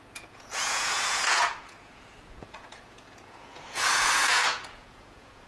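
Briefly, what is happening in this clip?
Power drill/driver with a screwdriver bit running in three short bursts, driving screws into a Royal 884 vacuum's housing to tighten them down.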